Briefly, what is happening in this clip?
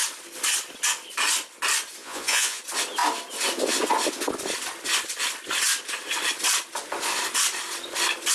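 Hand trowel and straightedge scraping and patting wet cement mortar while a floor screed is spread and levelled, in quick, irregular strokes.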